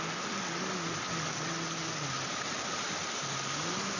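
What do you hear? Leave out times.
Fast mountain stream rushing over rocks in a steady, even roar of white water.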